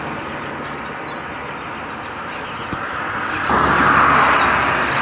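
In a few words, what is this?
passing car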